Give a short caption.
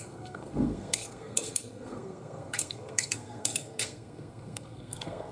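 Metal fork tapping and scraping against a serving dish as noodles are served out onto a plate, in scattered, irregular clinks.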